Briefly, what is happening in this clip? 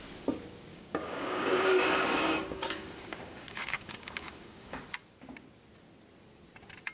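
Handling noise from a handheld camera: two stretches of rubbing, rustling hiss.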